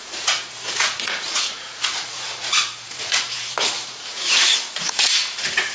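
Footsteps and clothing or handling rustle from a person walking through rooms, with a few sharp clicks. A low steady hum stops about three and a half seconds in.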